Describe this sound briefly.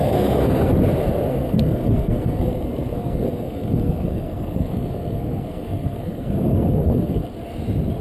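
Wind buffeting a GoPro's microphone while riding a bicycle, with tyre and road noise underneath.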